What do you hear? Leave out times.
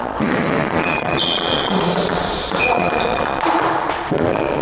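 Table tennis multiball drill.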